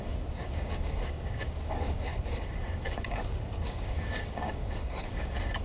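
Carbon-steel (80CrV2) bushcraft knife blade shaving long curls down a green stick: soft scraping strokes, one every second or two, with a sharp click about two and a half seconds in.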